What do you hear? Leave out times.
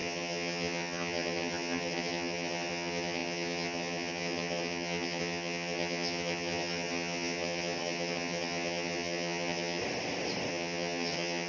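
Steady outdoor rushing noise with an even high hiss over it and no distinct events.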